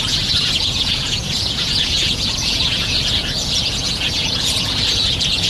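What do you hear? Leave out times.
Dense, unbroken chorus of high-pitched chirping from birds and insects, with no pauses.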